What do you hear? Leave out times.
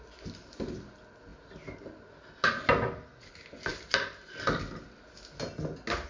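Kitchen handling knocks: a small wooden board and onions being set down on a wooden chopping board. A few soft knocks early.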